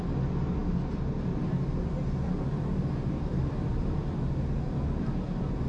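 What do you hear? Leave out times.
Gornergrat Bahn electric rack-railway train running downhill, a steady low rumble.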